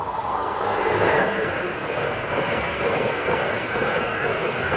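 Amtrak passenger train passing close by the platform: a loud rushing noise of wheels and coaches that swells over the first second and then holds steady as the stainless-steel Amfleet cars go by.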